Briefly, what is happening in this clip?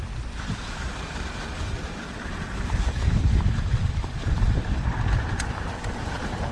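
Wind buffeting the microphone of a camera on an e-mountain bike in motion: a continuous rumble that swells and falls.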